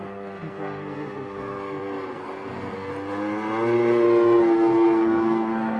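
Engine of a Taxi 2400 radio-controlled model airplane running in flight, a steady pitched buzz. From about three seconds in it rises in pitch and grows louder, then eases back near the end.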